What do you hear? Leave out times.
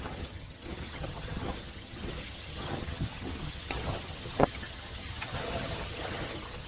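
Dry grass and brush rustling and crackling as elephants shuffle through it.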